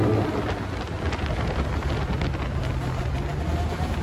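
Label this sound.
quad bike engine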